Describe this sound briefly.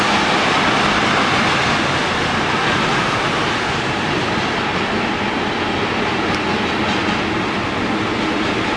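Freight train rolling past at close range: a steady, loud rumble of wagons on the rails.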